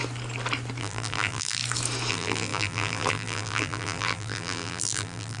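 Close-up chewing and biting of a breaded vegetarian chicken strip: scattered short crunches and mouth clicks over a steady low electrical hum.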